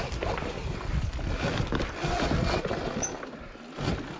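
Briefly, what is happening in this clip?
Sur Ron electric dirt bike crawling over loose rocks: tyres and suspension knocking and clattering on the stones.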